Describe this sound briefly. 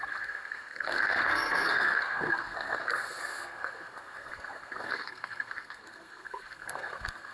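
A scuba diver breathing underwater through a regulator.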